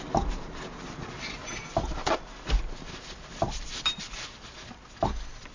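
Blue paper shop towels being handled and rubbed, several short rustles and knocks about a second apart. Under them, a faint steady trickle of old engine oil running from the open drain plug into the drain pan.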